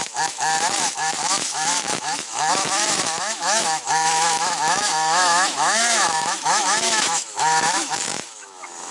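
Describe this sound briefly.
Husqvarna 542RBS backpack brush cutter's two-stroke engine running at cutting speed, its pitch wavering as the throttle is worked, with a rattle of grass and stems striking the spinning head.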